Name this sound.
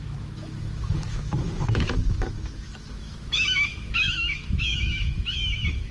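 bird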